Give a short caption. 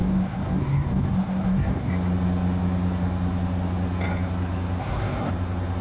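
Steady low hum, even in level throughout, with no speech over it.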